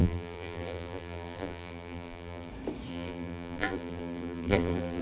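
Wooden spatula stirring thick, wet curry gravy in an aluminium pot: sloshing and scraping, with a dull thump at the start and two sharp knocks near the end.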